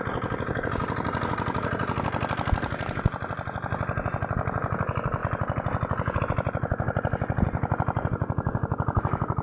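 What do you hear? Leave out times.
Small vehicle engine running steadily, with wind and knocks rumbling on the microphone as the camera is carried along.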